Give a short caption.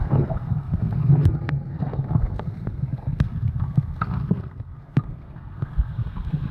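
Water moving around a camera held underwater in the shallows.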